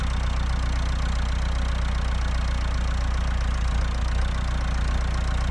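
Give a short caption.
Massey Ferguson tractor's four-cylinder diesel engine idling steadily.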